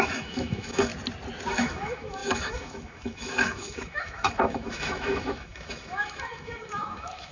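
A quiet stretch of light clicks and taps from eating utensils and dishes, with faint, low voices in the background.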